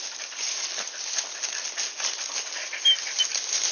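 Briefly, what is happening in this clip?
Soil and dry leaves being scraped and dug away by hand to unearth a white truffle: a dense, irregular run of scratching and crunching.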